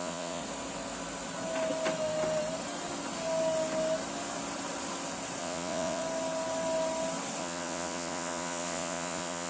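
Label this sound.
backhoe loader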